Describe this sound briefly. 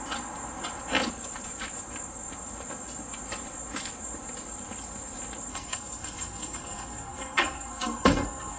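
Steady high-pitched chirring of crickets at night, with scattered small clicks and knocks.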